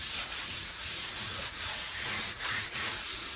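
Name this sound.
paper rubbing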